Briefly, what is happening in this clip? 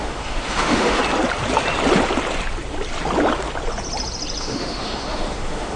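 Sea waves washing onto a beach.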